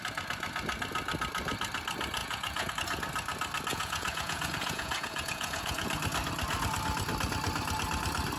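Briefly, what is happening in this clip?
Single-cylinder diesel engine of a two-wheel walking tractor chugging steadily under load while it pulls a plough through the soil.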